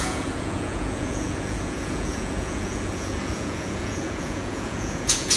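Steady mechanical running noise of factory machinery, with a few sharp clicks near the end.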